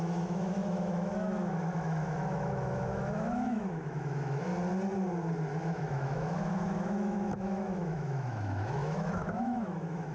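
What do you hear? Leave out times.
Drone's motors and propellers whining, heard from its on-board camera.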